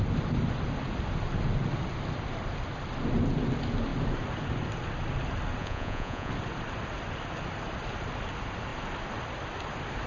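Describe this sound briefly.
Heavy rain pouring down steadily, with deep low rumbles swelling up several times.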